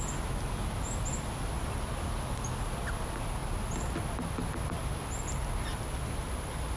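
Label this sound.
bird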